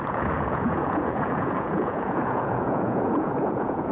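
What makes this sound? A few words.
pouring water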